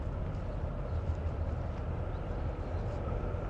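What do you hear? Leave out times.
Steady low rumble of a large engine running.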